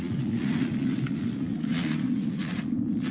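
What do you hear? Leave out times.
Hand pruners cutting English ivy vines at the base of a tree: scattered short, crisp snips and rustles of stems and leaves as the vines are cut and pulled, over a steady low background rumble.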